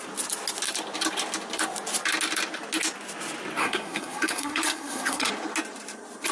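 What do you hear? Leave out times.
Hand tools working a brass fitting into the metal body of a generator's propane/natural-gas conversion regulator: irregular sharp metallic clicks and small scrapes as pliers grip and turn the fitting.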